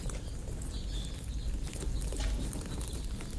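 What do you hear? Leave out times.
Baby rabbits nibbling and crunching kernels off a cob of raw corn: a busy patter of small irregular clicks.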